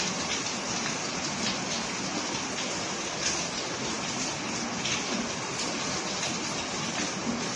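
Steady faint hiss of background noise, with a few faint soft ticks.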